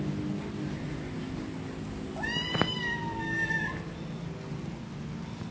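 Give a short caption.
Domestic cat meowing.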